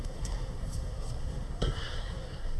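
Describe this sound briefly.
Handling noises at a MacBook Pro.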